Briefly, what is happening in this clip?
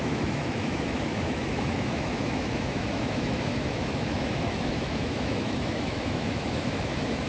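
Waterfall rushing: a steady, even noise of falling water.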